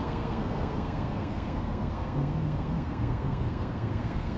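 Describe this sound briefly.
Steady outdoor street ambience: a continuous low rumble with hiss.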